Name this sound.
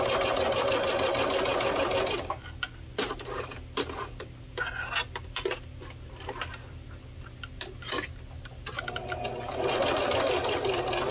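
sewing machine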